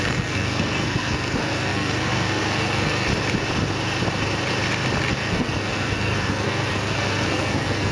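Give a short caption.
Kawasaki EN 500's parallel-twin engine running steadily while cruising in fifth gear, under a constant rush of wind and road noise.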